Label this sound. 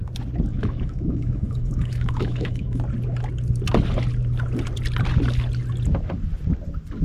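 boat hull water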